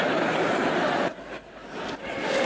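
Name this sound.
audience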